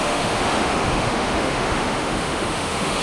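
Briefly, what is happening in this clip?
Steady noise of small Gulf surf waves breaking and washing up the beach, with wind noise on the microphone.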